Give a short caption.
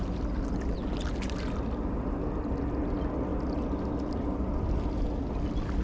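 Harbour shore ambience: a steady low rumble with a constant drone, and small waves lapping against the rocks, with a few faint clicks.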